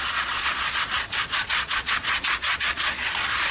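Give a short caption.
Wet makeup brush bristles scrubbed rapidly back and forth against a textured brush-cleaning pad, a fast scratchy rubbing.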